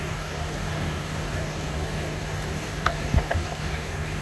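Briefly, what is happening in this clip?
An engine idling steadily, a constant low hum, with a few sharp metallic clicks from a screwdriver working the screws of the air flow sensor.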